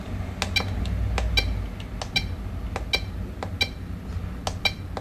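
Short, high key-press beeps from a Flysky FS-i6X RC transmitter as its menu buttons are pressed, about a dozen at irregular intervals. The beeps are faint over a low steady hum.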